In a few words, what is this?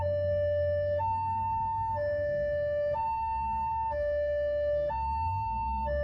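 level crossing alarm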